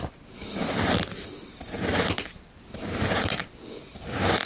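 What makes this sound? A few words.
kinetic sand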